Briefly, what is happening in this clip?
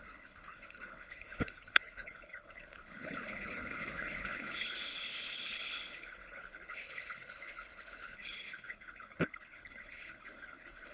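Scuba regulator breathing underwater.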